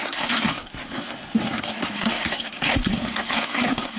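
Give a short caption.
Plastic parts bags crinkling and rustling as they are handled and dug out of a cardboard shipping box.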